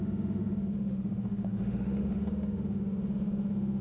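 Engine of an off-road 4x4 running steadily: an even, pulsing hum with no revving.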